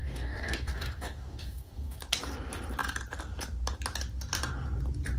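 Shiba Inu puppy gnawing at a hard dog biscuit held in a hand: an irregular run of small crunches and tooth clicks. The biscuit is a little too big and hard for the puppy to bite through easily.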